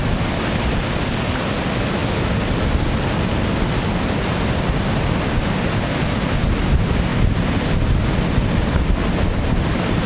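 Storm-driven surf crashing and washing around the pier pilings, a steady, loud roar of breaking water, with wind rumbling on the microphone.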